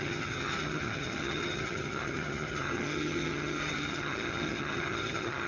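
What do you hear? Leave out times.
Several small 250-class race engines idling and revving on the grid, their pitches rising and falling over one another.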